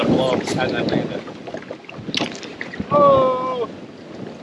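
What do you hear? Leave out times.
Wind and choppy water around an open bass boat.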